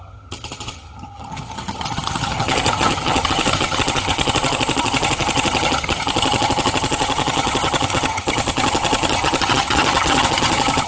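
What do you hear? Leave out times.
Paintball markers firing in rapid strings.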